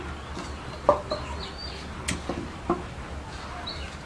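Birds calling: several short, low clucking calls and a few high chirps, with one sharp click a little after two seconds in.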